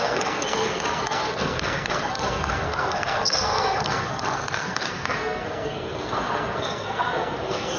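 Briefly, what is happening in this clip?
Basketball game sounds in a large sports hall: a basketball bouncing on the wooden court, mixed with players' voices and shouts.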